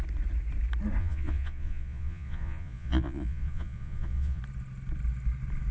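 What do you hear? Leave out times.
Snowmobile riding along a packed trail, engine running under steady throttle with a heavy low rumble, heard from the rider's helmet.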